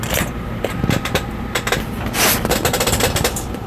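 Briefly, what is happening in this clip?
Light plastic clicks and taps from a plastic scale-model pickup with test-fitted wheels being handled and set on the bench.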